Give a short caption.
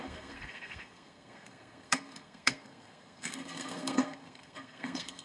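Dry sticks knocking and scraping against a tin-can wood stove as kindling is pushed into it.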